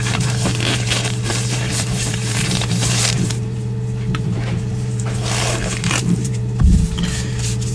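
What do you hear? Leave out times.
Trading-card packs and their wrapping being torn open, with plastic and foil wrappers rustling on and off over a steady low hum.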